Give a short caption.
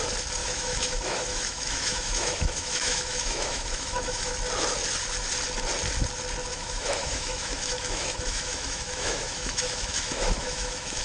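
Mountain bike rolling over a trail thick with dry fallen leaves: a steady crunching hiss of the tyres through the leaves, with scattered knocks and rattles as the bike goes over sticks and bumps, and a faint steady hum underneath.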